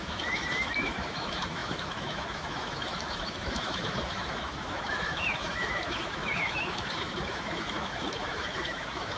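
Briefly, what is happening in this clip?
A river flowing steadily.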